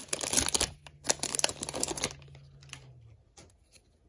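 Wrapper of a Topps Update baseball card pack being torn open and crumpled by hand: dense crinkling and tearing that thins out after about two seconds and dies away.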